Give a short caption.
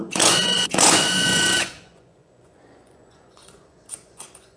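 Cordless impact wrench spinning out crankcase bolts on a Honda CRF450R engine in three short bursts of motor whine.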